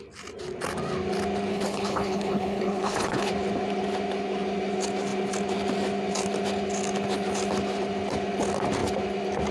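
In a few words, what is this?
scissors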